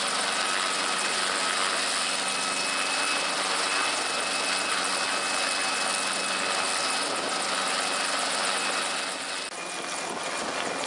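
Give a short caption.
Brantly B-2B helicopter's Lycoming piston engine and rotor running steadily at power as it lifts into a low, slow hover taxi, with a steady high-pitched whine over the engine.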